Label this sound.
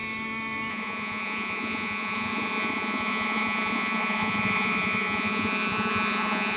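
model airplane engine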